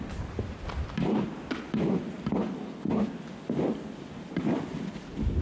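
Boots stepping along a cow barn's alley and a long-handled tool scraping sawdust bedding on the stall beds, in uneven scuffing strokes about once or twice a second, with a few sharper clicks about a second or two in.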